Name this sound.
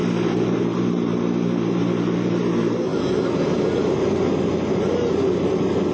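aircraft engine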